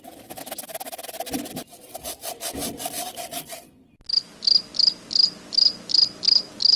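A plastic cup twisted and pressed down into sand, with gritty scraping and crunching. About four seconds in, a cricket starts chirping steadily, about three high chirps a second.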